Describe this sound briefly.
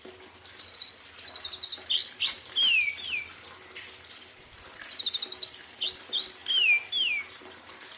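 Songbirds singing in quick, varied phrases of chirps, trills and short falling whistled notes over a steady sound of running water.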